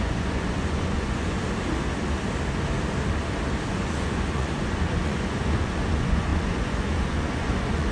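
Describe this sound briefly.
Steady running noise inside a Sydney Trains K-set double-deck electric train travelling at speed: wheels on the rails under a constant low rumble, unchanging throughout.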